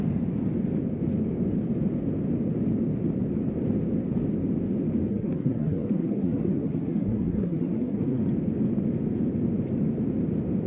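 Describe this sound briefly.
Cabin noise of an Airbus A321's CFM56 engines at take-off thrust, a loud, steady, deep rumble heard through the fuselage as the airliner lifts off and climbs out.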